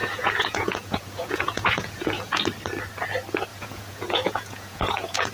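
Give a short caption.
A person chewing a thick, still-moist piece of piri piri beef biltong close to the microphone: faint, irregular wet mouth clicks and smacks.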